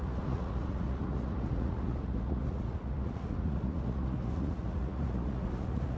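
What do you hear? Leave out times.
Car driving, with steady road and wind noise that sits mostly in the low end.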